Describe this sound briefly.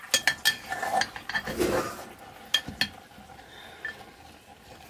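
Metal ladle stirring rice in an aluminium pot, clinking and scraping against the rim and sides in quick clusters of sharp taps.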